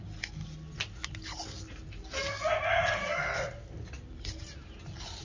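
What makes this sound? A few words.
rooster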